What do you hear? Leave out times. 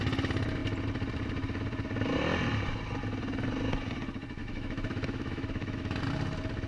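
Dirt bike engine running under load on rough ground.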